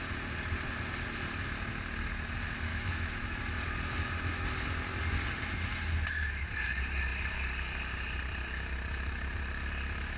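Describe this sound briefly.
Onboard sound of a go-kart lapping a track: its small engine runs continuously, the pitch rising and falling with throttle, over a steady rush of wind and vibration rumble on the kart-mounted camera's microphone.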